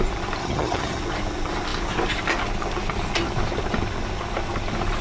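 Calf drinking milk: faint, irregular wet sucking and slurping clicks, with two sharper clicks about two and a half and three and a half seconds in.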